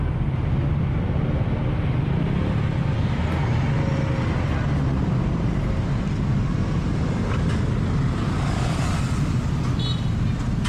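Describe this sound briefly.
Street traffic of motorcycles, cars and a bus passing close by, making a steady low engine rumble. A few short high squeaks and sharp clicks are scattered through it.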